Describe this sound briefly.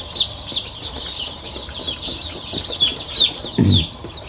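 A flock of young chicks peeping nonstop, a dense chorus of many overlapping high, short peeps that each slide downward.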